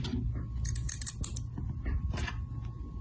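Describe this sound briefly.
Allen key working small screws into the metal seal ring of a Drylink coupling: scattered light metallic clicks and ticks.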